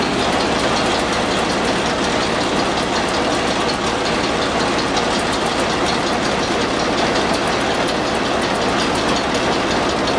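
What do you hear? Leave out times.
Old stationary oil engines running together with a steady, dense clatter of firing strokes.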